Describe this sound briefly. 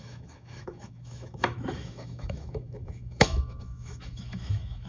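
Light handling noises of a plastic juice bottle and a paper cup on a desk.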